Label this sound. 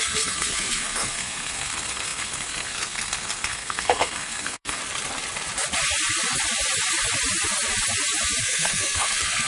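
frying food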